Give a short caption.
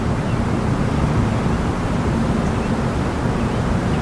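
Outdoor ambience.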